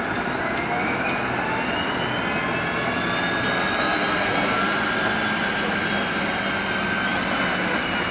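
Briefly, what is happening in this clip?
BK 117 helicopter's twin turbine engines and main rotor winding down on the ground, the whine and rotor noise fading steadily.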